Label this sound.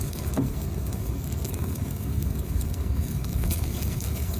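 handling noise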